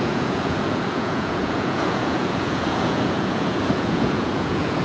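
Black Sea surf breaking and washing up a sandy beach: a steady rush of breaking waves and foam.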